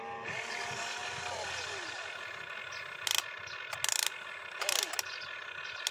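An RC excavator's electric gear motors whine as the boom and arm move, the pitch gliding up and down. Several short, loud bursts come in the second half as the bucket works into the soil.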